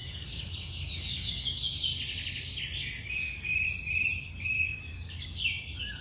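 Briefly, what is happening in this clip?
Early-morning chorus of many songbirds singing at once, overlapping songs and rapid trills, over a steady low hum.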